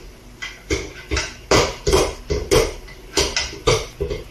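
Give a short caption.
Wooden pedestal table base being rocked on a ceramic tile floor.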